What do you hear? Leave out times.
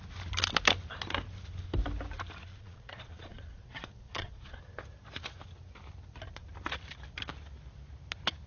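Hatchet splitting small oak pieces into kindling: a series of sharp chops and cracks with split sticks knocking together.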